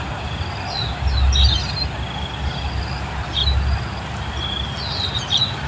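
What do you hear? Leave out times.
Outdoor ambience picked up by a phone's built-in microphone: many short bird chirps over a steady high insect drone.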